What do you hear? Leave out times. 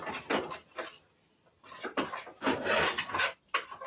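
Small wooden paddle scraping and knocking against a pot as thick plantain fufu is turned, in irregular clusters of strokes with short pauses between them.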